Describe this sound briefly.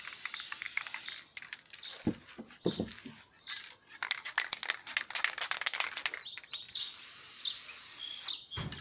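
Aerosol spray paint can hissing in one long continuous spray.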